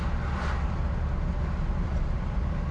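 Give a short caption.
Steady low rumble of engine and tyres heard from inside a moving car.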